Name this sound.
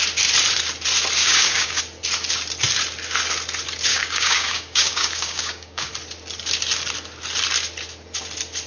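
aluminium foil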